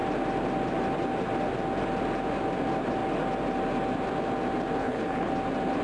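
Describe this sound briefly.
Steady running noise of a stationary Milan M1 metro train with a thin steady whine.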